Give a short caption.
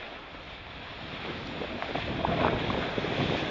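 Wind rushing over the microphone while sliding down a ski slope.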